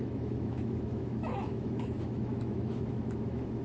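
A baby's short, high vocal coo about a second in, over a steady low background hum.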